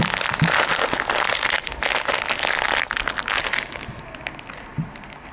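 Plastic packaging, a clear pouch and bubble wrap, crinkling as hands open it and handle it. The crinkling is dense for the first three and a half seconds or so, then dies down.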